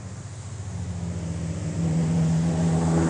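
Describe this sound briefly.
A motor vehicle's engine passing close by.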